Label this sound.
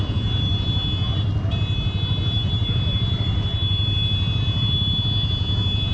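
motorcycle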